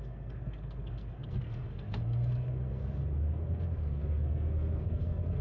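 Car engine and road rumble heard from inside the cabin: a low, steady rumble while stopped, then louder and deeper from about one and a half seconds in as the car pulls away from the light and speeds up.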